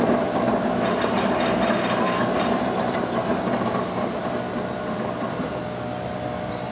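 Vekoma steel roller coaster train running along its track: a steady rumble of wheels on steel rail. A thin high squeal rides over it from about one to three seconds in, and the rumble eases slightly near the end.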